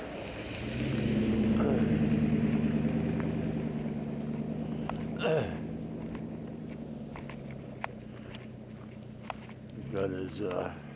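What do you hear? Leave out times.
A vehicle on a gravel road.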